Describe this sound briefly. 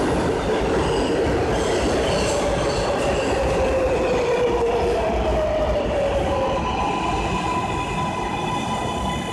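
R143 subway train arriving at the platform: loud running and wheel noise as the cars pass.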